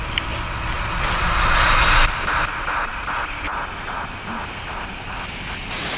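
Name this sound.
static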